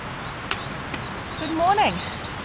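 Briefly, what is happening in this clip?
Small shallow stream trickling faintly and steadily over stones, with scattered light ticks.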